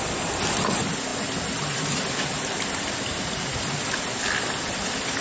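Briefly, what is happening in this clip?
Steady rushing noise like running water, with several sharp clicks and knocks at irregular intervals.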